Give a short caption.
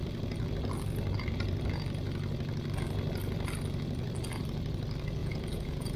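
Minimax 1100R ultralight's engine and propeller running steadily at taxi power, a low even hum with no rev-up, with scattered light ticks and rattles over it.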